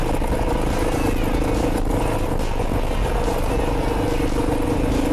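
Kawasaki KLR650's single-cylinder four-stroke engine running at a steady speed as the motorcycle rides a bumpy dirt road, with a continuous rush of noise and light rattling over the bumps.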